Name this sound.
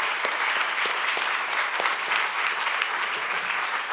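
applause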